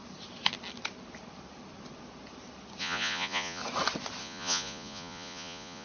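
Paper flaps of a lift-the-flap picture book being handled and unfolded: two light clicks about a second in, then a cluster of crinkling and rustling from about three to five seconds in.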